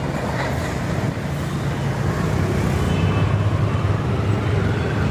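Diesel locomotive running light engine, a steady low engine rumble.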